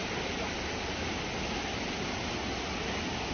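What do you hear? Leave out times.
Steady rush of whitewater rapids pouring over a waterfall on a large river.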